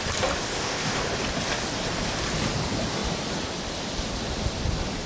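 Steady wash of surf and moving water, with a couple of short splashes about half a second in from a New Zealand fur seal slapping its flippers on the water.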